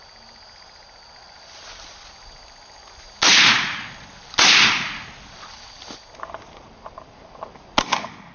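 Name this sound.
shotgun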